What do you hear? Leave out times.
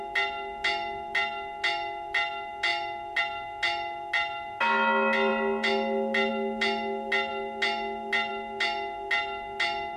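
Four church bells ringing a Maltese festive peal (mota).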